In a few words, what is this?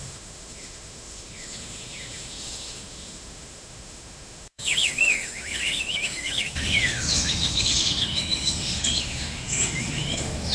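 songbird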